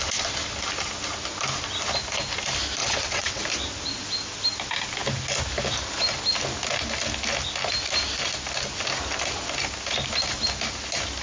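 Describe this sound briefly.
Small clicks, taps and knocks of hands and a screwdriver working on the Stihl FS51 AVE's small two-stroke engine and its plastic fuel tank during reassembly.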